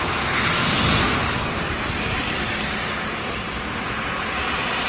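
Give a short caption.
Claas Jaguar 970 forage harvester's MAN V8 engine running steadily under load while it chops maize.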